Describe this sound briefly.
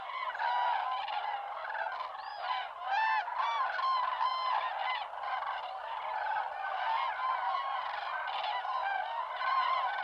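Common cranes calling.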